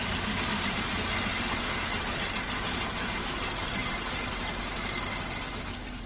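Mercury 25 hp outboard engine running steadily with its lower unit submerged in a drum of water, the water churning around the leg.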